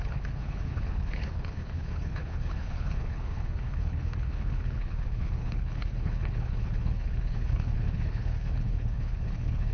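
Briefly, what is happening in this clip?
Wind and road noise from a Vespa GTS scooter slowing in traffic.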